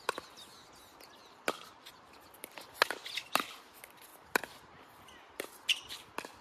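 A plastic pickleball being hit back and forth with paddles in a doubles rally: a string of sharp pops about a second apart.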